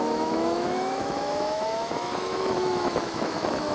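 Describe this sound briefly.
Kawasaki ZZR1400's inline-four engine at track speed, heard from the rider's seat.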